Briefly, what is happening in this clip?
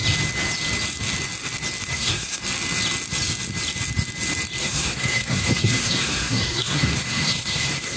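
Stick-welding arc crackling and hissing steadily as the electrode burns.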